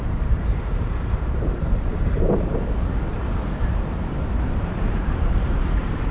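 Wind noise on the microphone of a camera riding on a moving bicycle: a steady low rumble that wavers in level. A short mid-pitched sound comes about two seconds in.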